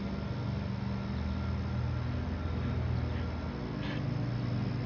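Steady low mechanical hum of a machine running, with its low pitches shifting slightly partway through and a faint brief rustle about four seconds in.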